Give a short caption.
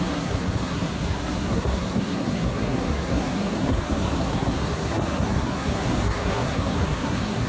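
Surf breaking and rushing on a sandy beach, with wind buffeting the microphone: a steady rushing noise.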